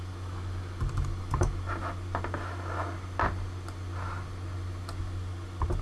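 Computer keyboard and mouse in use: a few scattered, quiet keystrokes and clicks, with one sharper click about three seconds in, over a faint steady low hum.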